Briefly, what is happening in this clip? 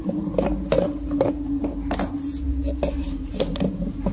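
Kittens pawing at plastic toys and a small cardboard box on a tiled floor.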